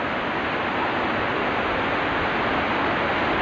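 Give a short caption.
Horseshoe Falls at Niagara: the steady rush of the falling water, an even, unbroken noise.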